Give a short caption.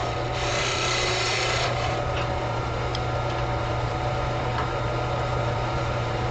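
A turning tool cutting a small spindle on a wood lathe, the hissing cut coming in five passes over a steady hum.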